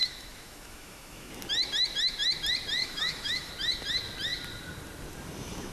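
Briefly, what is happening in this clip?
A bird calling.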